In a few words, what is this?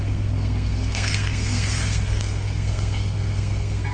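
kitten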